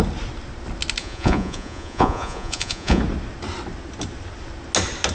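Long torque wrench ratcheting and clicking on the bolts of a UTV's front brake as they are torqued, with a few heavier metal clunks among the quick clicks.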